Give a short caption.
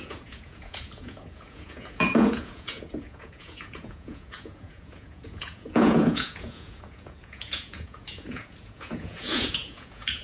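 Sporadic mealtime noises: spoon and chopsticks against bowls and chewing.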